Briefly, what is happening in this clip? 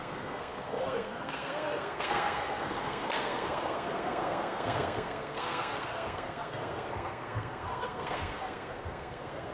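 Ice hockey play in a rink: voices calling out on and around the ice over a steady rink din, broken by sharp knocks of puck and sticks.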